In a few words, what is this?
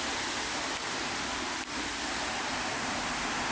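road traffic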